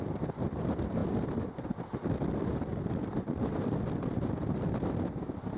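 Passenger train running at speed: wind buffeting the microphone over the steady rumble of the coach on the track.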